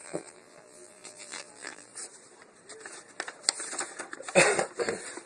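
Paper and plastic rustling and crinkling as a new thermostat's instruction booklet and bagged screws are handled and leafed through, with scattered small clicks. About three-quarters of the way in comes one short, louder burst of noise.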